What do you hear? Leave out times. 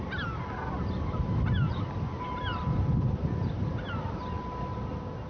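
Birds calling: many short, falling calls repeating irregularly and overlapping, over a low rumbling noise.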